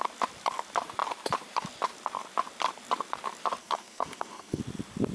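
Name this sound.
horse hooves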